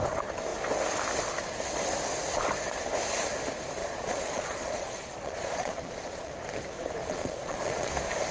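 Tall grass and brush rustling and swishing as someone pushes through dense undergrowth on foot, with a few faint twig snaps.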